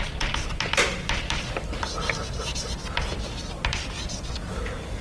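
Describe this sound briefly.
Chalk writing on a chalkboard: an irregular run of sharp taps as the chalk strikes the board, with short scratchy strokes between them.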